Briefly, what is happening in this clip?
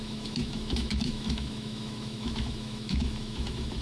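Typing on a computer keyboard: irregular keystrokes in short bursts, over a steady low hum.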